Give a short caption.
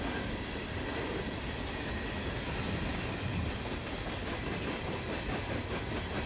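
Empty ballast hopper cars of a freight train rolling steadily past on the track: a continuous rumble of wheels on rail with a run of light wheel clicks.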